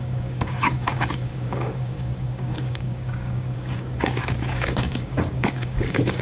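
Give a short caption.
Rigid plastic top loaders holding trading cards being handled and shuffled: irregular sharp clicks and crinkly rustling as the holders knock and slide against each other, over a steady low hum.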